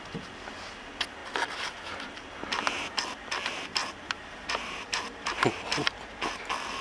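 Irregular light clicks and scrapes. They start about a second in and come several times half a second in places, with a few short, sharper scrapes near the end.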